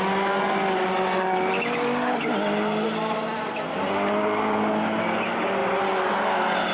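Rallycross Supercars, among them a Citroën DS3 with a turbocharged four-cylinder engine, racing hard. The engine notes climb and then step down with each gear change.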